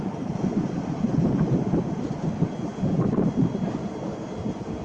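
Strong gusts of wind buffeting the microphone, over a loaded ballast train behind an SSR RL-class diesel locomotive rolling slowly past, its wagons clattering by.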